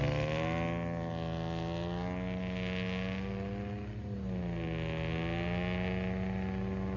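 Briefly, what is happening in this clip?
Off-road vehicle's engine revving hard under load.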